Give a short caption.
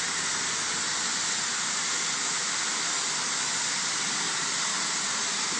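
A steady, even hiss.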